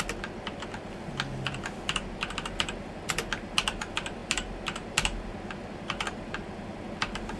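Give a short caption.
Typing on a computer keyboard: irregular key clicks as a line of text is typed out.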